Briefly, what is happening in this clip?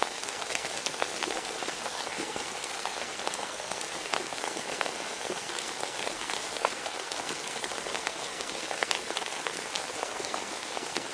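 Steady rain falling: an even hiss with scattered sharper drop ticks, unchanging throughout.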